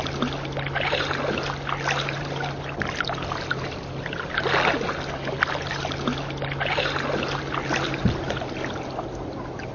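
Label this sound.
kayak paddle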